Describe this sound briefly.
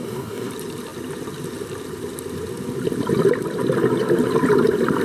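Underwater ambience picked up through a camera housing: a steady low rushing of water with fine crackling and several short bursts of hiss. It drops out abruptly a few times.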